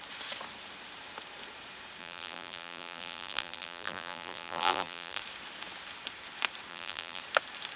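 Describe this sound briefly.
Hot oil sizzling in a frying pan, a steady hiss with many small sharp pops and spits.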